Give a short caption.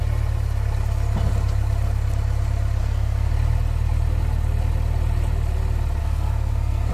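JCB 3DX backhoe loader's diesel engine running steadily as the machine moves slowly, its low hum stepping up and down in level a few times.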